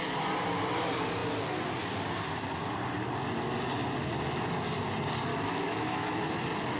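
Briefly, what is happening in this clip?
A pack of IMCA Modified dirt-track race cars running laps with their V8 engines at full race pace. Several engines rise and fall in pitch at once as the cars go into and out of the turns, with a constant engine drone throughout.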